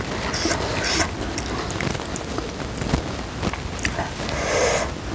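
Close-miked chewing and wet mouth sounds, with sharp breaths hissed in and out through the mouth, about half a second in and again around four and a half seconds in, as a woman reacts to very spicy food.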